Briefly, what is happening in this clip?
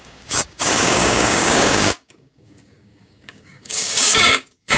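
Power drill with a screwdriver bit driving screws into a board.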